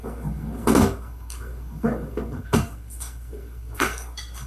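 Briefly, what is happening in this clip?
A phone and small objects being handled on a hard tabletop: a series of short knocks and taps.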